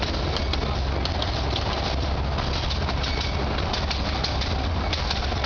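Small toy train running along its track, heard from aboard: a steady rumble with scattered clicks of the wheels on the rails.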